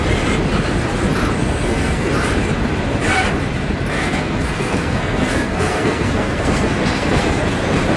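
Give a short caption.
Norfolk Southern coal gondola cars of a freight train rolling past: a steady rumble of steel wheels on rail, with a running clickety-clack as the wheels cross rail joints.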